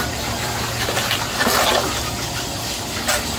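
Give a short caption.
Scattered light knocks and clatter over a low steady hum.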